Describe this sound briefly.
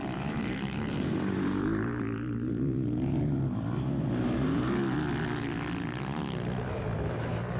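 Motocross dirt bike engines racing, revving hard and easing off so the pitch keeps rising and falling.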